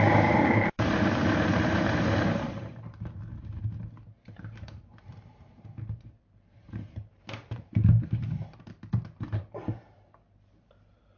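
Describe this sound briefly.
Hand blender motor running on its chopper attachment, chopping tomatoes and peppers to a paste.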